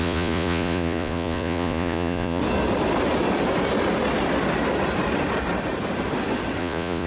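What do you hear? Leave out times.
BNSF freight train passing close by at a grade crossing.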